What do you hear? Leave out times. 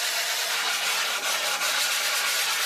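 Pressure washer spraying a steady jet of water onto an emulsion-coated screen-printing screen, washing out the softened emulsion to develop the stencil. The sound is a steady, loud hiss.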